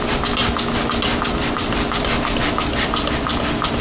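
Hand spray bottle squeezed over and over, short spritzes at about three a second, as insecticide is sprayed into a window-frame crack. A faint steady hum lies underneath.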